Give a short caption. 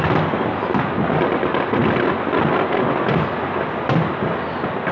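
Fireworks display: many aerial shells bursting at once in a dense, continuous rumble and crackle.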